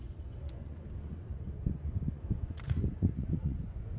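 Handheld camera being moved: low rumble with a run of short bumps of handling noise from about halfway through, and one sharp click near three seconds in.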